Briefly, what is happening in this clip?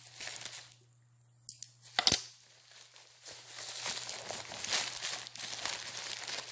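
Plastic packaging being cut and torn open by hand, with irregular crinkling and rustling of the plastic wrap.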